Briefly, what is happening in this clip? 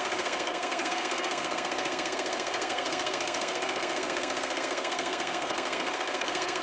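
Baileigh MH-19 power hammer running nonstop, its linear stretching dies hammering rapidly on a sheet-metal panel to stretch it into a reverse curve. A loud, fast, even rattle of blows with a steady ringing tone underneath.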